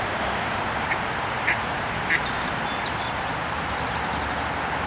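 Female mallard giving a few short quacks in the first half, over a steady background hiss.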